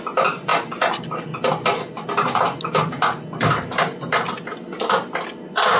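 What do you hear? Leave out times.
Hand screwdriver driving short screws into the plastic housing of a camera bird feeder: a run of small, irregular clicks and creaks.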